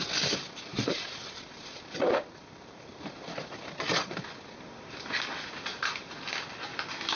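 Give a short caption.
Foam packing inserts being pulled out of a cardboard printer box.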